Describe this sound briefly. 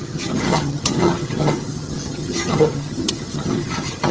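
Spatula stirring and scraping a roux of flour, butter and sautéed onion, celery and garlic across the bottom of a cast iron skillet: irregular scrapes and ticks over a light sizzle.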